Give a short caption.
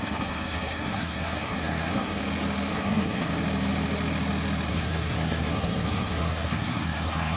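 Sonalika tractor diesel engine running steadily under load.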